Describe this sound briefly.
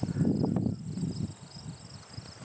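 Steady chorus of crickets and other insects in prairie grass.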